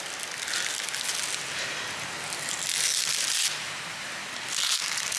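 Fibrous coconut husk being ripped off by hand against a driftwood stake: dry, crackling tears in two bursts, about two and a half and four and a half seconds in.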